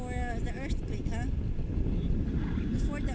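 Wind rushing over the camera microphone during a tandem paragliding flight, a steady low rumble throughout. A person's voice comes over it twice, briefly near the start and again near the end.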